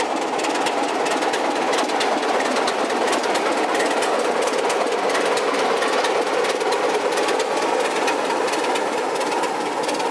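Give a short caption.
British Rail Class 24 diesel locomotive's Sulzer six-cylinder engine running loud.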